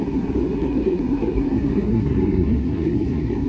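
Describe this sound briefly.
NMBS electric multiple unit passing close by.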